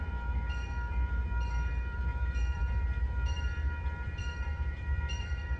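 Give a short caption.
MBTA diesel commuter train departing: the locomotive's bell rings in a steady, even rhythm over a low engine rumble that grows louder as the train moves off.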